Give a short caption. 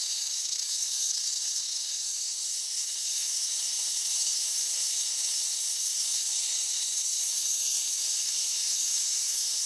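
Angle grinder with a cut-off wheel cutting through the steel mounting bolts of a wheel hub assembly to shorten them.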